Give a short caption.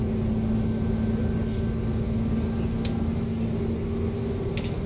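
Bus engine and drivetrain heard from inside the passenger cabin while the bus travels at a steady speed: a steady drone with a held whine over low road rumble.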